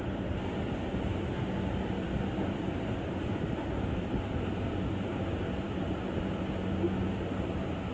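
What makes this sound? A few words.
metro train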